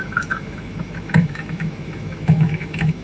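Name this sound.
pouring drink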